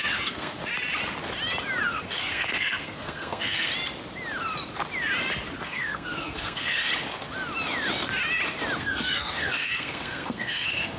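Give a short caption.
Several birds calling back and forth.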